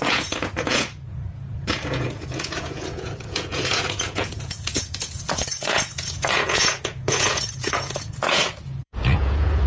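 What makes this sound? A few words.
parrot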